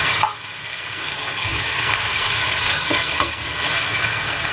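Canned sardines in sauce, with carrots and broccoli, sizzling in a stainless steel frying pan while a wooden spatula stirs them. A few sharp taps of the spatula on the pan stand out; the first and loudest comes about half a second in.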